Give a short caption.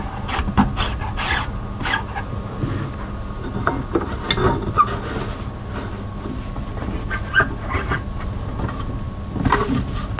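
Scattered clicks and light scraping from the front-panel knobs and rotary switches of a vintage valve oscilloscope being turned by hand, over a faint steady hum.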